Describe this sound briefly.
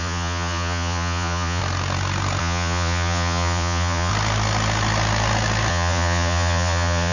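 International Harvester diesel tractor working under load as it pulls a full trailer of chopped maize silage, its engine running with a steady low note that grows louder as it comes closer.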